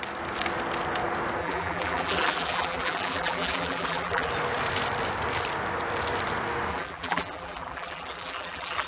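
Thin plastic protective film crinkling and crackling as it is peeled off a MaxxAir roof fan's lid and crumpled by hand, with many sharp crackles, dropping off about six and a half seconds in.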